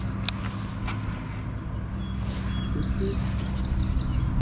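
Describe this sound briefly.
Low steady hum of a boat motor.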